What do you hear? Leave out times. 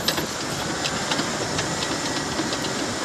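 Caterpillar D6N crawler bulldozer running under load as it pushes dirt with its blade: a steady engine drone with many sharp clanks from its steel tracks.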